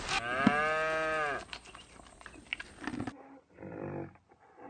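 A long, low, moo-like animal call with many harmonics. The pitch arches up and falls again over about a second. After a cut, three short calls follow near the end.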